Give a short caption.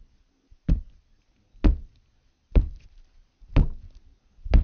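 Manual typewriter keys struck slowly one at a time.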